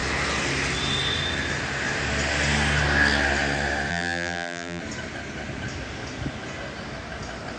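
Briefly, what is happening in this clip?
Traffic on a busy city road: motorbikes and cars passing.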